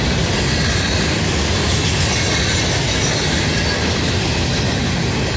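Empty open-top hopper cars of a CSX freight train rolling past close by: a loud, steady rumble of steel wheels on rail, with a faint high wheel squeal.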